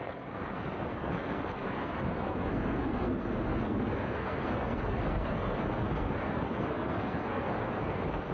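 Heavy monsoon thunderstorm: torrential rain and gusting wind beating on a tent and tarpaulin shelter, a steady loud noise that grows a little louder about two and a half seconds in.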